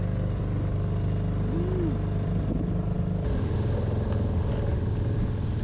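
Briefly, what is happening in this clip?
Small boat's outboard motor running steadily under way, a level engine hum.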